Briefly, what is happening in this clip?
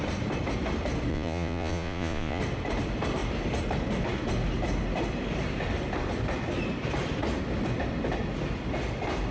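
Container flatcars of a freight train rolling past, the wheels clacking over rail joints with many sharp bangs from flat spots on the wheels.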